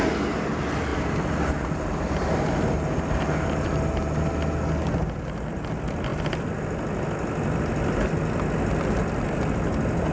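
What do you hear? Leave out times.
Dacia car's engine running under way, heard from inside the cabin with road noise.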